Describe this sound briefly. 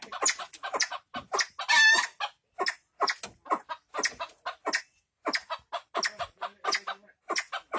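Sempidan, fireback pheasants, giving a rapid string of short, sharp clucks.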